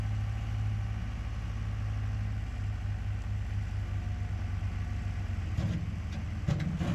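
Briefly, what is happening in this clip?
Case 75XT skid steer's diesel engine running steadily while the machine drives and works its loader arms.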